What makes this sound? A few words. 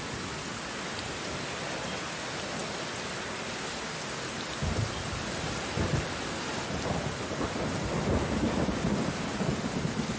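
thunderstorm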